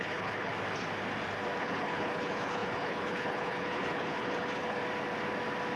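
Sawmill saw cutting through a log, a loud steady machine noise with a held whine.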